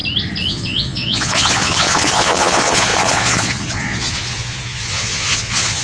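A duck bathing in shallow water, beating its wings and splashing hard for about two seconds. Before that, a duckling peeps in a quick run of about six high notes.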